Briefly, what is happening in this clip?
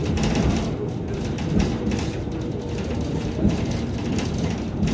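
Ride noise inside a moving city bus.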